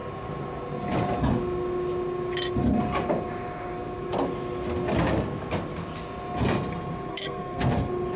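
Press brake cycling its ram: a steady machine hum that shifts between pitches as the ram moves, broken by several sharp clunks. Two brief high chirps come about a third of the way in and again near the end.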